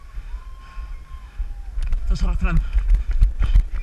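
Running footsteps on asphalt and the jolting of a camera carried by the runner: a steady rhythm of low thuds, louder in the second half. A voice calls out briefly around the middle.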